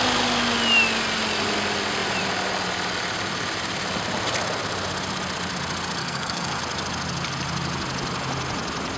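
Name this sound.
RC helicopter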